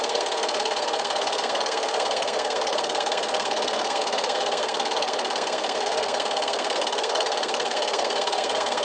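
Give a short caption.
8mm film projector running: a steady mechanical whirr of the film transport that does not change.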